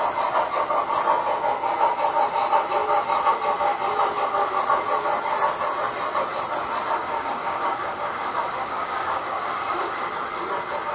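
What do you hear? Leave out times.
Tinplate model trains running on their metal track, a steady, continuous clatter of motors and wheels.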